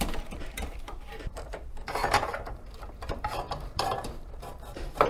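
Handling noise inside a metal computer tower: a run of clicks and knocks with a few short scraping rustles as cables are unplugged and the hard drive is worked out of its bay.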